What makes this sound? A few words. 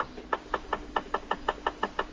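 computer mouse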